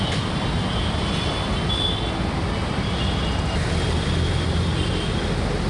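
Steady rumble of road traffic, with faint high-pitched tones coming and going above it.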